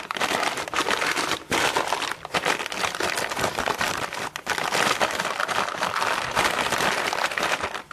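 Sheet of parchment paper crinkling and crackling as hands press and crumple it into a bamboo steamer basket to line it; the crinkling thins out near the end.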